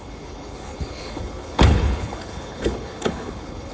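A BMW 520d's rear car door shut with a solid thud about two seconds in, followed by two lighter clicks about a second later.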